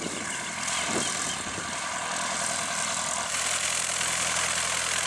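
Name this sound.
airplane engine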